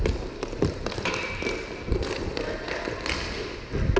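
Roller hockey play in an echoing indoor rink: sharp clacks and taps of sticks and puck at irregular moments over the low rumble of inline skate wheels on the floor.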